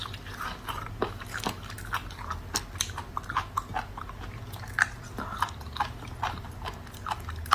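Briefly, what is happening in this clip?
Raw pickled mud snails being eaten by hand: irregular sucking and chewing with many short, sharp clicks, over a steady low hum.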